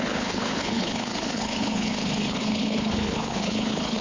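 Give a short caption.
Bolens 1050 garden tractor's 10 hp engine running steadily after being started, running good.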